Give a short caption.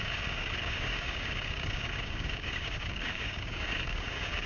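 Bass boat running at speed with its Mercury OptiMax 150 outboard under way: a steady rush of wind and water over a low rumble.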